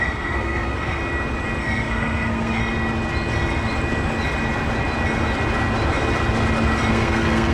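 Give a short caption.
Canadian Pacific diesel freight locomotives running past, growing louder as they come closer.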